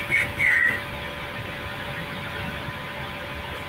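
Three short, soft whistled notes in the first second, the last gliding up slightly, followed by quiet room tone.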